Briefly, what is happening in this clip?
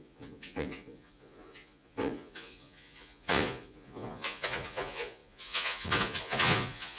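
Fujitsu laptop's plastic case and internal parts being handled and fitted by hand.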